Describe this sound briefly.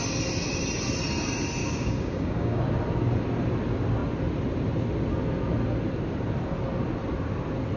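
CRH high-speed train at a station platform.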